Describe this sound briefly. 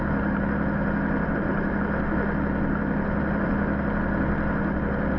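Tractor engine running steadily under way, a constant low drone with an even pitch throughout.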